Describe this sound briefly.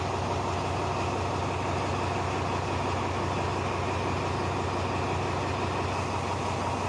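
Thai railway diesel-electric locomotive idling at a standstill: a steady, loud engine hum with a low throb.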